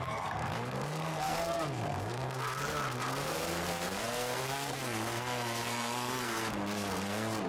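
Rock bouncer buggy's engine revving up and down again and again under hard load as it climbs a steep dirt hill, with the rushing hiss of tires spinning in loose dirt.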